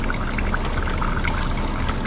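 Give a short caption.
Gas-diluted oil draining in a thin, steady stream from the crankcase drain of a 301cc Honda-clone OHV engine into a nearly full drain pan, a continuous trickle into the pooled liquid. The crankcase is flooded with fuel.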